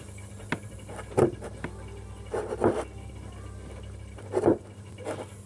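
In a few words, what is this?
dough kneading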